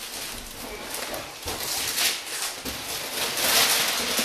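Cardboard packaging being lifted and shifted, with rustling and scraping of cardboard that grows louder in the second half.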